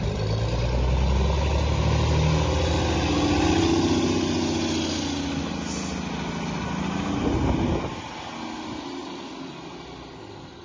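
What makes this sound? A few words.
truck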